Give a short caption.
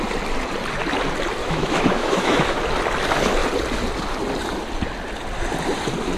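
Small waves of Lake Superior washing and splashing against a rocky shoreline, a steady irregular wash of water.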